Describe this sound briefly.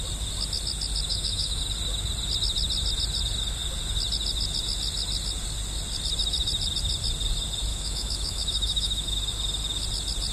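Chorus of crickets and other night insects.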